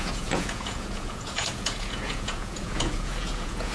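A few faint, irregular clicks and light taps of small metal vise parts, pieces cut from steel channel, handled and knocked together by hand as they are fitted.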